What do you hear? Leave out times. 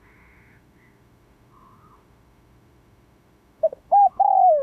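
Spotted dove cooing.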